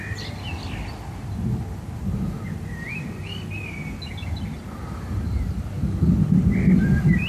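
Small birds chirping in short, quick phrases over a low, uneven outdoor rumble that swells toward the end.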